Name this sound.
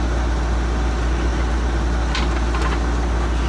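hum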